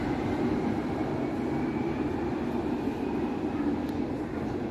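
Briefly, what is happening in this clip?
Berlin U-Bahn train pulling out of the station: a steady rumble of wheels on the track with the electric traction motors' whine rising in pitch as it accelerates, slowly fading as it goes into the tunnel.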